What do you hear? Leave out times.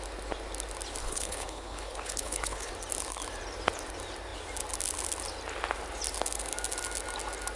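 Experimental sound-art recording.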